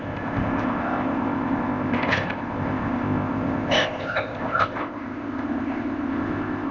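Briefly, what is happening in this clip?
Komatsu PC130 excavator's diesel engine running steadily under load with a constant hum as the machine climbs a lowbed trailer ramp, with several sharp metallic clanks from its steel tracks and bucket against the steel ramp and deck.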